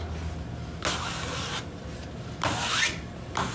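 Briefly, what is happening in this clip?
A cloth rubs and wipes across shiny vinyl wallpaper in about half a dozen separate swishing strokes. Some strokes give a short squeak that slides up or down in pitch.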